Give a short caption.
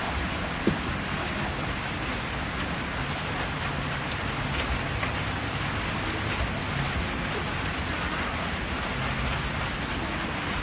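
Steady background hiss like rain.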